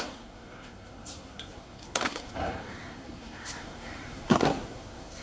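A guard of honour's rifles going through drill movements: a few sharp slaps and clicks of hands and metal on the rifles, the loudest a little after the middle.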